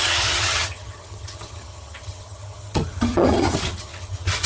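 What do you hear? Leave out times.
Aerosol can of silicone spray hissing in three bursts, broken by two short pauses, as the tire bead is lubricated for mounting.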